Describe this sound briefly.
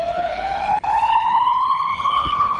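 Emergency siren in a slow wail.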